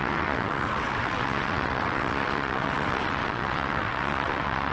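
Airbus A320neo's CFM LEAP-1A turbofan engines at taxi idle, a steady, even roar that neither rises nor falls.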